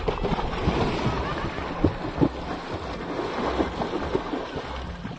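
A person jumping feet-first into a lake: a big splash, then churning, sloshing water that slowly settles and grows quieter.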